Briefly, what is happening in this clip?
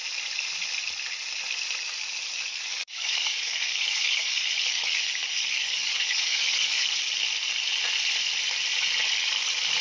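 Whole Indian mackerel frying in hot oil in a pan: a steady sizzle.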